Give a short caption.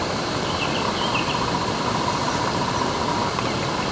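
Swamp ambience: steady insect trilling and buzzing.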